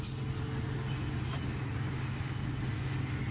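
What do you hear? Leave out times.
A ZCU-20 diesel-electric locomotive's engine running loud and steady at close range, a deep even hum with no clear rise in pitch.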